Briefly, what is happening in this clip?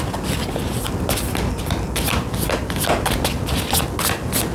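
Tarot cards being handled and laid out on a table: a long run of irregular sharp card snaps and light taps, some coming in quick clusters.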